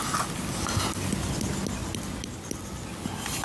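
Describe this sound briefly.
Shells of boiled quail eggs cracking as they are peeled by hand: small, sharp, irregular clicks and crackles, about a dozen of them.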